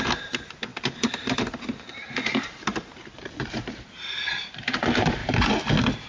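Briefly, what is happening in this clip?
Hard plastic clattering and knocking as a clear plastic storage bin and its contents are handled.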